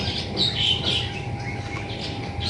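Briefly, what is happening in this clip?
Birds calling.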